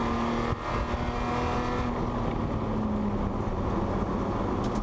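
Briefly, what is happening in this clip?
A Spec E30 BMW's straight-six race engine, heard from inside the stripped cabin under racing load.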